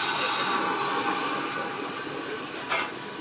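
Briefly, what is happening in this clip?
Steam locomotive hissing steam.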